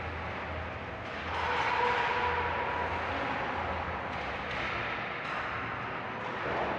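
Ice hockey play in a rink: a steady wash of skating and arena noise with several sharp scrapes and knocks of skates, sticks and puck.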